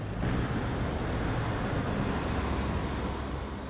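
Street traffic: a vehicle driving past, its engine and tyre noise swelling about half a second in and easing off near the end.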